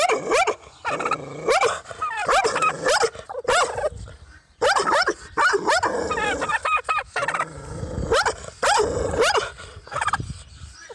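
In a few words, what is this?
turkey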